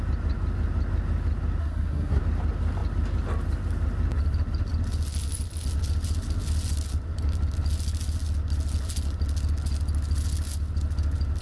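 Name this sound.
truck engine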